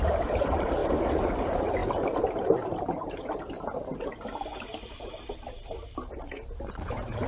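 Water noise: a steady wash of moving water with a low rumble beneath it.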